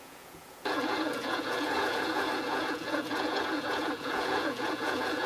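Benheim bread maker's kneading motor running steadily, its paddle working a ball of dough in the pan. The sound starts suddenly about half a second in.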